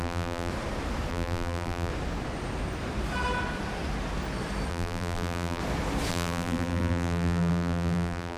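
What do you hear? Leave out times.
Night city-street traffic: a steady rumble of passing cars and buses.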